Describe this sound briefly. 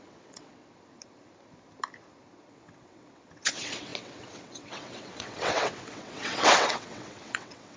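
Computer keyboard keys clicking in short runs as commands are typed into a terminal, with pauses between runs.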